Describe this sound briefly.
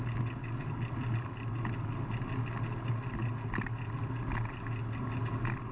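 A motor vehicle's engine running steadily at road speed, with tyre and wind noise, picked up by a camera mounted outside the vehicle. A low hum and a higher steady whine run under it.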